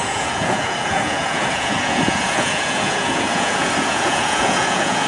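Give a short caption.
S&DJR 7F 2-8-0 steam locomotive No. 53809 rolling slowly over the track towards the listener, with a steady noise that grows gradually louder as it nears.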